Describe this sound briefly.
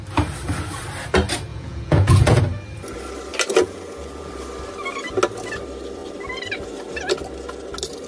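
Dishes being washed by hand in a stainless steel sink.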